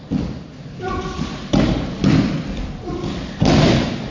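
Bodies and hands hitting tatami mats during aikido throws and breakfalls: a series of thuds and slaps, the loudest near the end. A short shout is heard about a second in.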